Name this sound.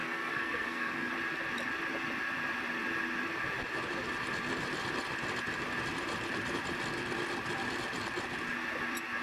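milling machine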